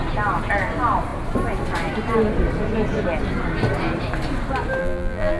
號慈濟醫院花蓮院區, Hualien City - Walking in hospital
Walking in hospital, Then walking out of the hospital, Traffic Sound
Please turn up the volume
Binaural recordings, Zoom H4n+ Soundman OKM II